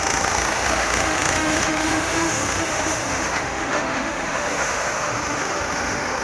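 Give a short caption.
Mahindra tractor's diesel engine running steadily at low speed as the tractor drives over spread paddy straw, threshing rice under its wheels.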